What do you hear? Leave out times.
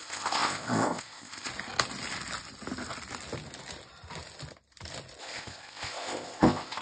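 Plastic packaging rustling and crinkling as the framed canvases and bags of drills are handled.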